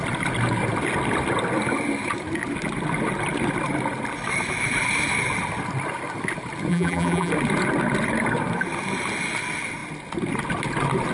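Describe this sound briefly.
Underwater sound picked up by a diving camera: a scuba diver's breathing through the regulator.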